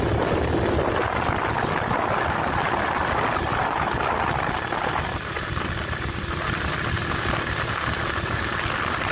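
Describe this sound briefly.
A vehicle's engine running with steady road and wind noise, heard from on board while driving.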